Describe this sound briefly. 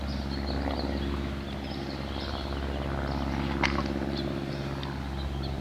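Outdoor ambience: small birds chirping faintly and intermittently over a steady low hum.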